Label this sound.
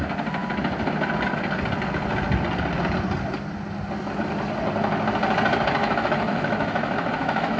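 bulldozer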